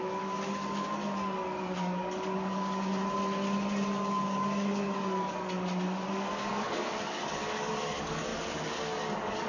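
Riccar Radiance R40 two-motor upright vacuum running, its suction motor and brush-roll motor making a steady hum and whine over a rush of air. The pitch wavers slightly as the machine is pushed across carpet and bare floor.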